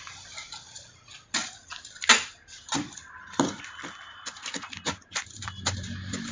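Metal mattock blade chopping into hard soil and tree roots, about a dozen sharp, uneven strikes with scraping in between.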